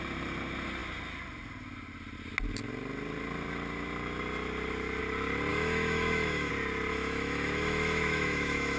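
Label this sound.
ATV engine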